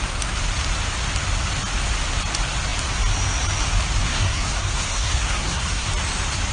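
Steady rain: an even hiss with a few faint scattered drop ticks, over a low steady rumble.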